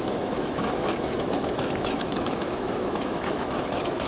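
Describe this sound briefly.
1/8th-scale ridable train rolling along its track.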